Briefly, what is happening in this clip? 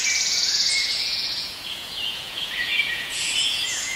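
Woodland songbirds singing.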